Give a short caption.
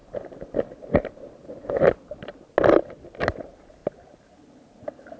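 Muffled underwater sound from a camera in a waterproof housing while snorkeling: water swishing and gurgling in irregular surges, with many sharp clicks and knocks scattered throughout.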